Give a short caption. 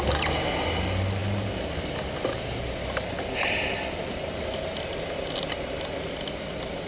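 Street traffic heard from a bicycle camera.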